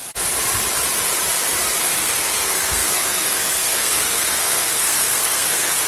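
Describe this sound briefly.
Small roadside waterfall.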